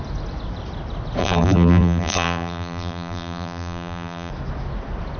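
Heavy metal gate being opened: a loud grating rush about one and a half seconds in, then a sharp metallic clang about half a second later, over steady outdoor background noise.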